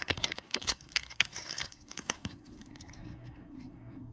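Foil wrapper of a Yu-Gi-Oh booster pack crinkling as the pack is torn open and the cards are taken out: a quick run of crackles over the first two seconds or so, fading to faint rustling.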